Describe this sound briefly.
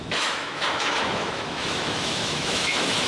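Large printed sheet rustling as it is lifted and dragged up a stepladder, in a series of swishes.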